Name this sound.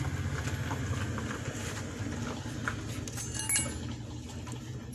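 wrench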